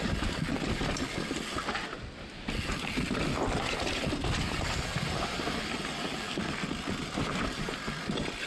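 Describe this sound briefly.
Downhill mountain bike clattering over a rocky trail: irregular knocks and rattles as the tyres hit stones and the bike jolts, over a steady rumble of tyre and riding noise.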